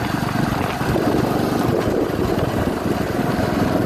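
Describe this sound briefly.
A small vehicle's engine running steadily on the move.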